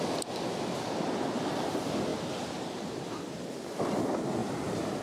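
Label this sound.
surf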